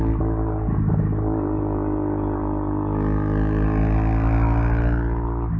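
KTM Duke 200's single-cylinder engine through an Akrapovic exhaust, running at steady cruising revs with brief dips in the drone about half a second in and again near the end. A hiss rises over it from about three and a half to five and a half seconds in.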